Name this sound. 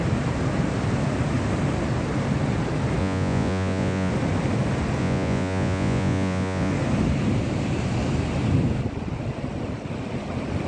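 river rapids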